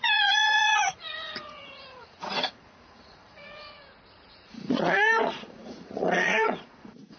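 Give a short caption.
A cat meowing over and over, calling for a mate: drawn-out calls that rise and fall in pitch, with short pauses between them.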